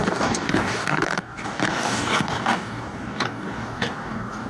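A goat chewing and nibbling close to the microphone: irregular crunching and clicking, thickest in the first second and a half.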